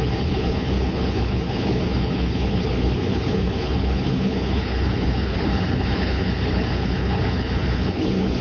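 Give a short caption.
Airliner noise, loud and steady: jet engines and rushing air with a deep rumble.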